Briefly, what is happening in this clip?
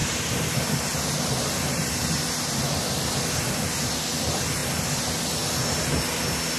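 Sun Joe electric pressure washer running steadily under load: the motor-driven pump hums while the jet of water hisses out of the nozzle and splashes against a car's wheel and fender.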